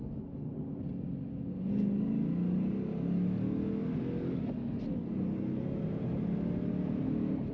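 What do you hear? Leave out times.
1999 Mustang GT's 4.6-litre V8, with short-tube headers, stage 2 cams, an H-pipe, no catalytic converters and stock mufflers, heard from inside the cabin under way.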